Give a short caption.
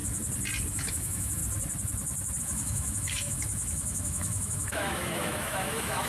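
Insects trilling with a rapid, even, high-pitched pulsing over a low steady rumble.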